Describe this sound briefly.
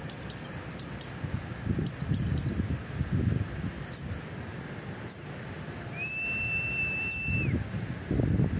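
Pleci (white-eye) chirping: short, thin, high calls that slide down in pitch, often two or three in quick succession, repeated throughout.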